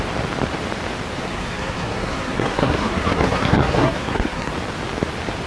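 Steady hiss and crackle of an early-1930s optical film soundtrack, with scattered clicks and a louder knock about three and a half seconds in.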